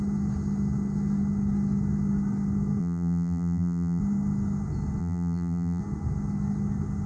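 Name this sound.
engine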